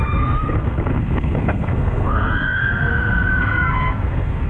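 Speedboat running at speed over choppy water, with wind buffeting the microphone and water rushing against the hull. A person gives a short high yell at the start and a longer, held high yell of about two seconds in the middle.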